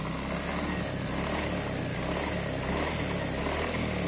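Yamaha NMAX 155 scooter running with a 'klotok-klotok' clunking knock from the rear of the CVT. The owner suspects a worn rear pulley bearing or gearbox bearing, since greasing it did not cure it.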